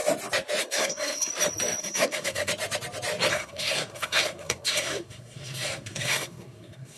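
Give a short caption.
Hand sanding a wooden saw handle: a strip of abrasive is pulled back and forth around its curves in quick, scratchy strokes.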